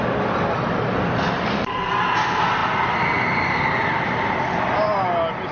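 Gerstlauer Euro-Fighter steel roller coaster train running along its track, a loud steady rush of noise echoing in a large indoor hall, with crowd voices mixed in. The sound changes abruptly about one and a half seconds in.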